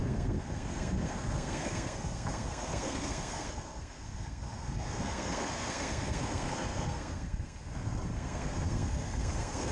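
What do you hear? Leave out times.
Gusty wind noise rushing over a camera microphone, as when the camera is carried at speed while snowboarding downhill.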